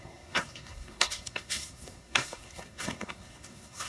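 Tissue paper rustling and crinkling as hands dig into a packed box and lift out a card. The sound is faint, with a scatter of short crackles.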